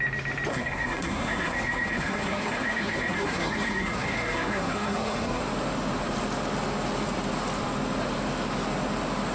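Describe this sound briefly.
Passenger train running, heard from inside the carriage.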